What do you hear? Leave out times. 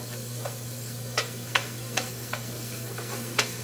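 Chopped garlic sizzling in oil in a frying pan as it is fried brown, stirred with a utensil that scrapes and taps against the pan in scattered clusters of sharp clicks, over a steady low hum.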